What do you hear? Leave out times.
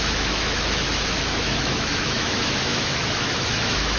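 A docking car ferry.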